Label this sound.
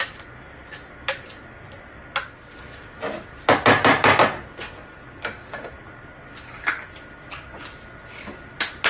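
glass jar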